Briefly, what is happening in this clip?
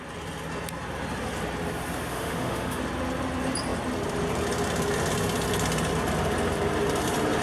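Plymouth switcher locomotive's engine running steadily as it pulls a caboose past at low speed, growing louder as it approaches and passes.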